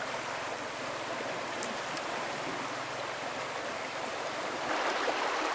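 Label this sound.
stream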